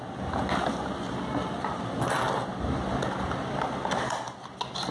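Cardboard packaging being handled by hand: small boxes rustling and scraping, with a few light clicks and knocks.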